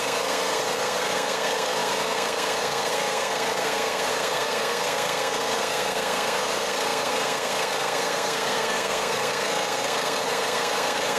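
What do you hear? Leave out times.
Farm tractor's diesel engine running steadily as the tractor drives across a field pulling a fertilizer applicator, loud and even throughout.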